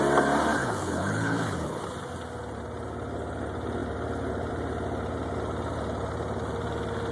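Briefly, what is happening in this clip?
Polaris ATV engine running while riding, its pitch rising and falling with the throttle.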